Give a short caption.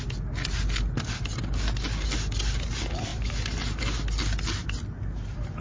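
Trigger spray bottle of degreaser pumped again and again onto a motorcycle's exhaust header pipe.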